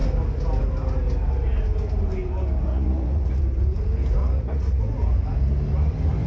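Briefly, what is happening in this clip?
Volvo B7TL double-decker bus under way, its diesel engine and driveline heard from inside the lower saloon.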